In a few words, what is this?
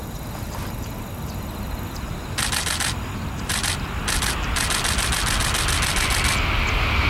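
camera shutter, train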